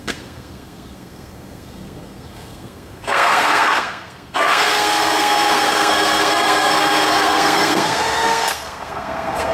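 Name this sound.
drill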